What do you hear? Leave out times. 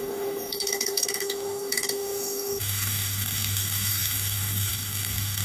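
Stir-fried vegetables sizzling in a small non-stick pan on an induction hob as a wooden spoon stirs them.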